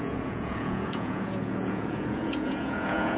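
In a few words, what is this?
wheel work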